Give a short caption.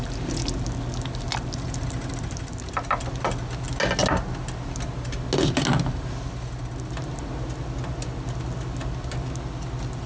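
Spinach being stirred into a pot of hot soup broth with a metal spoon: soft wet sloshing of leaves and liquid.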